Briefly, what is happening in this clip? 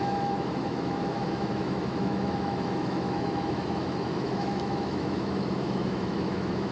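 Steady engine drone of a boat underway, mixed with wind and water noise.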